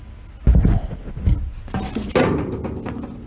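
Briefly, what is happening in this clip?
Irregular clicks and metallic knocks as locking clamps and hand-held spot-welder arms are fitted onto a thin sheet-steel panel seam.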